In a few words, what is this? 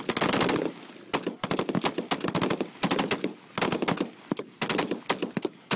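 gunfire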